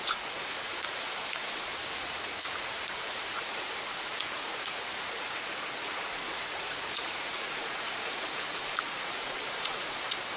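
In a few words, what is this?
fruit peeling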